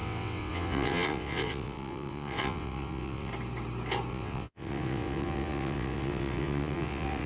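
Hitachi Zaxis 120 excavator's diesel engine running steadily, with a handful of sharp cracks and knocks of wood as its grapple works through tree stumps and branches. The sound cuts out for an instant just past halfway, then the engine carries on.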